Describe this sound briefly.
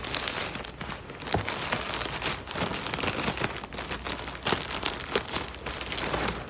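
Pink plastic mailer bag crinkling and rustling as it is cut open with scissors and pulled apart by hand, with scattered sharp clicks and irregular bursts of rustle.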